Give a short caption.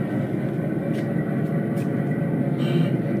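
A GP9 diesel locomotive's idle played by a scale locomotive's onboard sound system and subwoofer: a steady diesel idle.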